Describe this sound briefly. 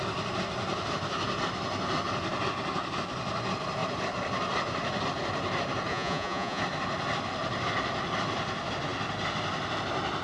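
Geared steam locomotive working hard as it pulls a train away, exhaust chuffing.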